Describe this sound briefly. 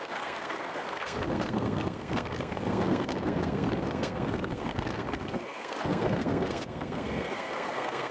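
Wind rushing over the camera microphone in flight under an open square parachute canopy.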